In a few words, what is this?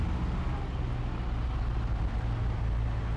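tractor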